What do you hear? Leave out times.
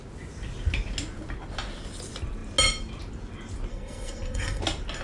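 A metal spoon and fork clinking against ceramic plates and bowls: scattered sharp clinks.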